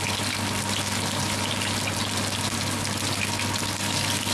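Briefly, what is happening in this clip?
Mince-meat kebab patties shallow-frying in hot oil in a pan: a steady sizzle full of small crackles and spits, over a low steady hum and a thin steady tone.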